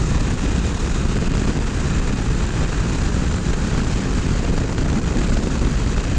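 Motorcycle riding at road speed: a steady engine drone buried under heavy wind rush on the action camera's microphone.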